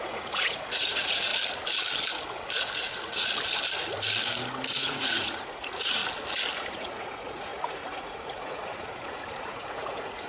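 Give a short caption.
Shallow river running over stones.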